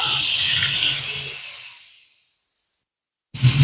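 A pat of butter sizzling as it melts on a hot tawa, a steady hiss that fades out about halfway through, leaving a second and a half of silence before the sizzling returns near the end.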